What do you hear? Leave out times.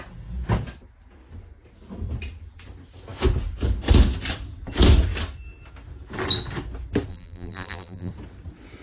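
Irregular knocks and clunks of an RV's interior doors and cabinets being handled, opened and shut.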